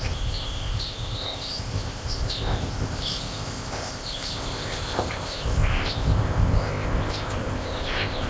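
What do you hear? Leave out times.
Small birds chirping, with many short high calls and a brief trill, over a low steady background rumble.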